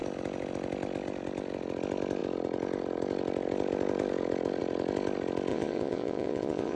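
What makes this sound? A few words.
chainsaw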